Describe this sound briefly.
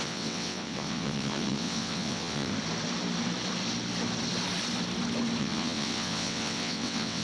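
Small motorboat's engine running steadily under way, over the rush of water and wind.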